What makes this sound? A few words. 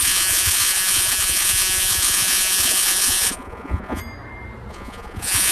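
ratchet wrench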